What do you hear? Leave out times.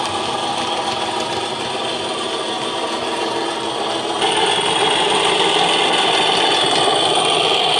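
OO gauge Accurascale Class 37 model locomotive's factory-fitted sound decoder playing the English Electric diesel engine sound through the model's speaker as it runs.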